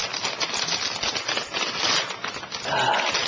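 Crinkling and crackling of a plastic bag being handled and cut open with a pocket knife, a rapid run of small crisp clicks.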